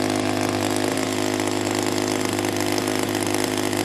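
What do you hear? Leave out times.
Saito 91 four-stroke glow engine of a model P-51 Mustang, freshly overhauled, running steadily at one speed without revving.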